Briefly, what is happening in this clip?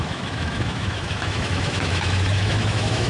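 Street traffic.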